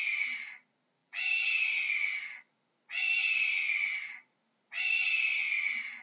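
A hawk giving harsh screaming calls, each about a second and a quarter long and falling slightly in pitch, repeated at an even pace: four calls, with a fifth starting near the end.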